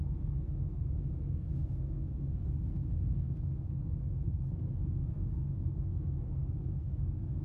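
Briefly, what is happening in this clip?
Steady low rumble of a car driving on wet, slushy roads, engine and road noise heard from inside the cabin.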